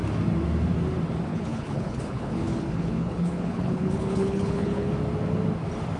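Nishitetsu city bus's engine running as the bus drives along, heard from inside the cabin. From about three and a half seconds in, a faint whine rises slowly in pitch.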